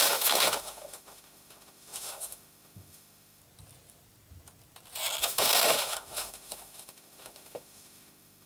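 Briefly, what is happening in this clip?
Thin sheets of surface ice on water being broken and handled by hand.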